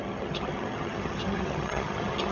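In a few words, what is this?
traffic and clock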